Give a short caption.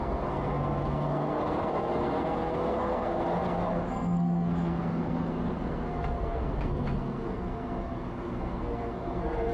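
Suzuki Swift's engine running at about 90 km/h with road and tyre noise, heard from inside the cabin.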